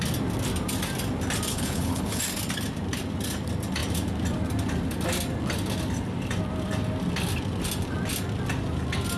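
Supermarket background noise picked up by a handheld phone: a steady low hum, with frequent short rustles and knocks from the phone being handled while walking.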